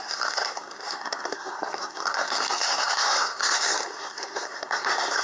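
Cardboard shipping box being torn and pulled open by hand, with irregular rustling and crinkling of cardboard and packaging and a few sharp clicks.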